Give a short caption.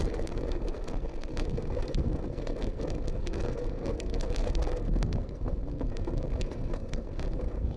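Wind buffeting an action camera's microphone.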